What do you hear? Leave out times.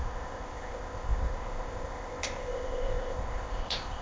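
Scattered sharp clicks of fingers and nails prying at a small plastic eyeshadow compact that won't open, over a steady electrical hum.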